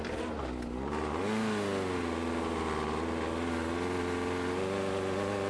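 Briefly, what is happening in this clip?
Dune buggy engine running under way.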